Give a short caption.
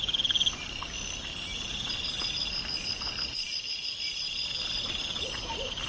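Night insects, crickets, trilling in repeated pulsing bursts, played sped up with the trail-camera footage.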